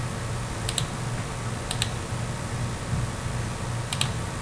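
Computer mouse clicking three times, each a quick double click of press and release, over a steady low hum.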